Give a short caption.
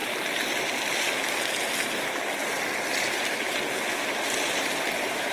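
Thermal spring geyser sending up a continuous spout of boiling water: a steady rushing and splashing.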